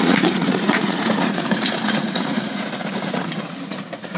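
Hard plastic wheels of a toddler's ride-on toy car rumbling and rattling as it rolls down a concrete lane, with scattered clicks, fading as the car moves away.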